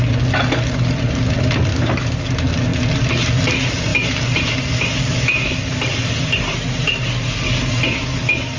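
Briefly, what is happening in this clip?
Metal spatula stirring and scraping fried rice around a wok over a steady frying sizzle and a low hum.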